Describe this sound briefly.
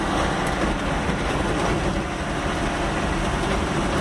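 Vehicle engine and tyre noise heard from inside the cab while driving on a wet dirt road, loud and steady.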